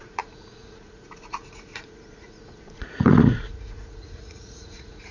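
Small clicks and scrapes of needle-nose pliers working on a PCB antenna board, with one louder brief bump about three seconds in as the pliers are set down on the work mat.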